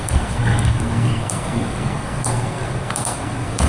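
Irregular clicks of a computer mouse and keyboard, about eight in four seconds, the loudest near the end, over a low steady hum.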